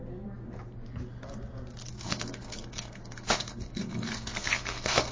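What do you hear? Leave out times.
Plastic trading-card pack wrappers being torn and crinkled open by hand: irregular crackling and tearing with a few sharp louder rips. The packs are stubborn to open.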